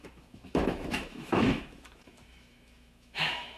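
Cardboard boxes being handled: two loud thumps a little under a second apart as the outer shipping carton is pushed aside and the long boxed rifle is set down on the table, then a shorter, softer scuffing sound near the end.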